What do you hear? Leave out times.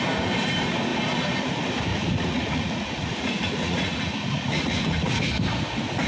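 Passenger train running along the rails, heard from inside the carriage through an open window: a steady rumble and rattle.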